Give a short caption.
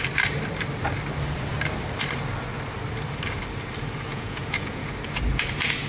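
Irregular small plastic clicks and rattles from a remote-control shark toy's ABS plastic body parts being handled and pried apart, over a steady low hum.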